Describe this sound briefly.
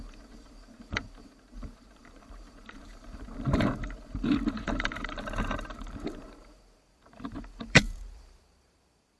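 Mountain bike riding a dirt and gravel forest trail: tyres crunching and the bike and camera mount rattling, with irregular sharp knocks over bumps.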